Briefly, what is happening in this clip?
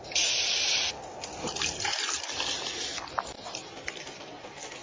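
Outdoor food-preparation sounds.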